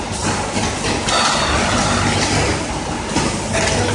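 A plastic sheet rustling as hands handle it, over a steady low hum of kitchen machinery.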